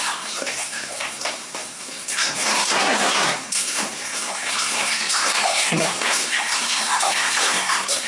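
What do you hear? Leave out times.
Hands splashing and sloshing in a kitchen sink full of washing-up water, with scattered small clinks and knocks of dishes.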